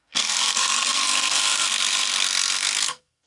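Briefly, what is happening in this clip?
Makita DTD153 18V impact driver hammering a screw into wood.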